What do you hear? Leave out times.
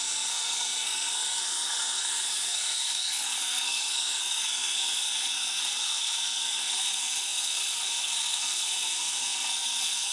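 Brazing torch flame hissing steadily at copper refrigerant line joints, with a constant high whine running under the hiss.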